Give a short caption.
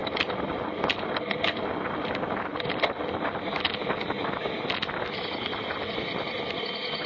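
A vehicle engine running steadily under load, with frequent sharp clicks and rattles over it.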